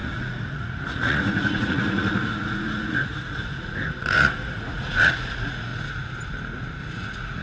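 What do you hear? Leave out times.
Many dirt bike and moped engines running and revving together as a crowd of bikes rides past at low speed, with a steady high drone under it all.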